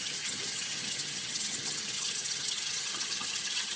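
Kitchen faucet running steadily, its stream splashing over a clear plastic bottle held under it as the bottle is rinsed in a stainless steel sink.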